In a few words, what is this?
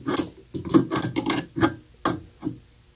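adjustable wrench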